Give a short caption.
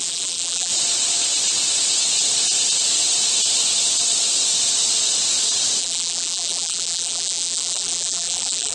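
Dense insect chorus of crickets and katydids making a steady, high-pitched buzzing hiss.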